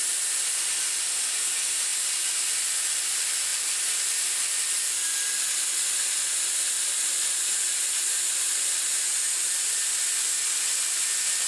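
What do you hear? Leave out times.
Die grinder with a long-shank burr grinding the cast iron combustion chamber of a Ford FE 390 cylinder head, lowering the machinist ridge by the valve seat.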